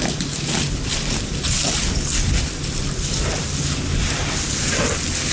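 Footsteps crunching and rustling through dry fallen leaves and gravel, in irregular short strokes over a low steady rumble.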